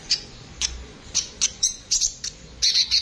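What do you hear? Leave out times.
Male Van Hasselt's sunbird (kolibri ninja) singing.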